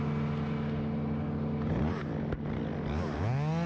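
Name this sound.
chainsaw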